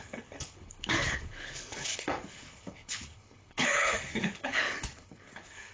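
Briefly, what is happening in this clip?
Broom bristles sweeping and knocking on a hard floor as a ferret chases and pounces at the broom: a string of irregular brushes and sharp knocks.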